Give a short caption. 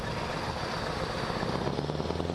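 Heavy diesel trucks driving past one after another, their engine notes stepping up and down as they change gear.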